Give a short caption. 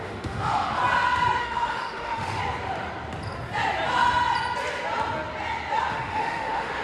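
Basketball being dribbled on a hardwood gym floor during play.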